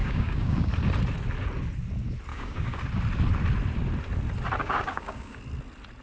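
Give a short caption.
Wind buffeting the microphone of a mountain bike descending a dirt trail at speed, with the tyres rumbling and crunching over dirt and loose stones.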